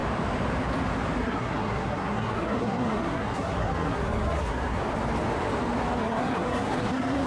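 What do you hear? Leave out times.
Steady city street noise dominated by road traffic, an even rumble of passing vehicles.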